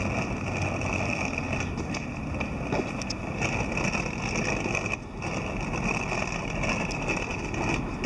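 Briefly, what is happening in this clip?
Road traffic on a city street: a steady hum of passing cars, with one vehicle accelerating.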